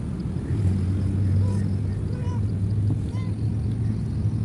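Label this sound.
cat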